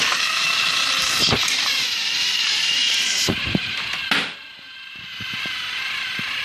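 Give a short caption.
Small electric motor and plastic gearing of a battery-powered toy train whirring with a steady high whine.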